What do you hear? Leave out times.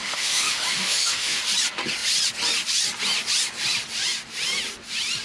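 A Maver carbon fishing pole being shipped out hand over hand.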